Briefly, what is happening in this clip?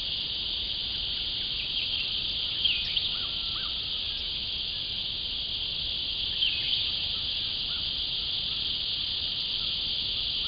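Steady high-pitched chorus of insects in summer woods.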